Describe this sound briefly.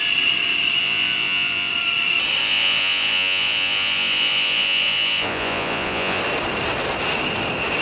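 B-1B Lancer's four F101 afterburning turbofan jet engines.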